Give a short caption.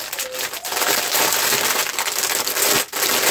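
Plastic bag crinkling and rustling as it is handled.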